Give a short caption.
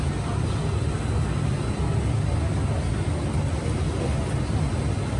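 A steady low mechanical rumble, unchanging throughout, with a faint hiss above it.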